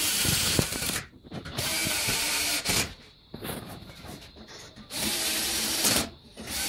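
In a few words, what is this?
drill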